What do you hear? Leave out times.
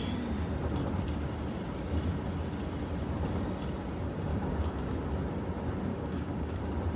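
Steady low road and engine rumble of a car cruising on a freeway, heard from inside the cabin.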